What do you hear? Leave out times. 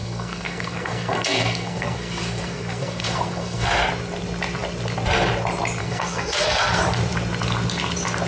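A stew simmering in a stainless steel stockpot over a steady low hum.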